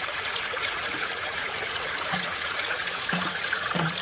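Creek water running steadily through and around a sluice box, with a couple of brief light clicks near the end.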